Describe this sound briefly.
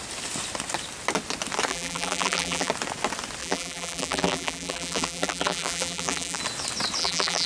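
Small campfire crackling as freshly laid wood catches, with sharp, irregular pops.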